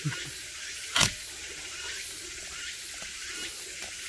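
One sharp knock about a second in, as a hooked sickle blade strikes the trunk of a Chinese cork oak to cut into its bark for peeling, over a steady high hiss.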